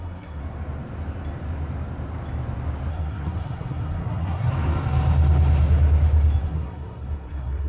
Rijeka, Croatia, Electro, Diesel - Electro, Diesel